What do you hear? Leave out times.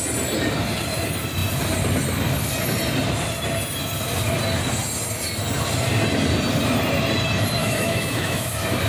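Norfolk Southern double-stack intermodal freight train rolling past: a steady rumble of the loaded well cars, with high-pitched wheel squeal and the clicking of wheels over rail joints.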